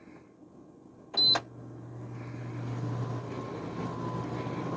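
Craftsman 3300i inverter generator engine speeding up and growing steadily louder as a small heater is added to its load. About one and a half seconds in there is a short, sharp beep, and a low hum starts with it.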